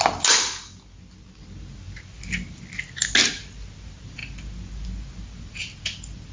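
Plastic lid pried off a small plastic slime cup with sharp cracks and pops, loudest about half a second in, another pop a few seconds later. After that come softer small clicks and squelches as clear slime is pulled from the cup.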